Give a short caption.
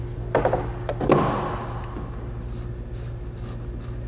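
Coolant pressure tester kit being handled, its hard plastic case and parts knocking and clattering.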